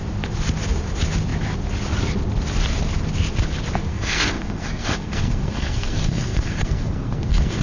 Tying shoelaces: a close-up listen to a very subtle sound when two pieces of string is being tied around each other. You can hear the fumbling of hands swooshing the string around each other and a harder sound of when the knot is being pulled so that it doesn't come loose. Can be used for dramatics and overexaggerating. Recorded with the Zoom H6, Rode NTG.